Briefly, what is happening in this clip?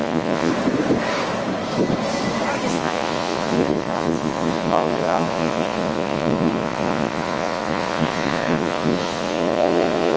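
Jeep Wrangler engine revving hard under load as it ploughs through a mud bog pit, tyres churning through the mud.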